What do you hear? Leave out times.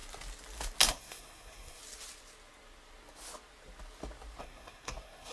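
Trading cards and plastic pack wrapping being handled: crinkling and rustling with scattered clicks and taps.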